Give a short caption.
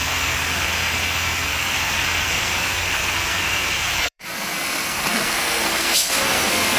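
Steady rain hiss over the low drone of heavy diesel trucks labouring up a hairpin bend.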